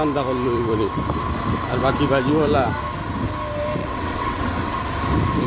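A steady, high-pitched whine held for about five seconds over a low rumble, with a man speaking briefly at the start and again in the middle.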